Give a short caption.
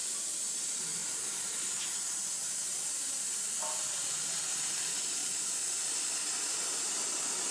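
CO2 laser cutting machine cutting sheet steel.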